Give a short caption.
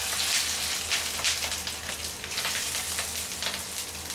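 Pieces of rohu fish roe sizzling in hot oil in a nonstick frying pan, a steady hiss with scattered pops and crackles.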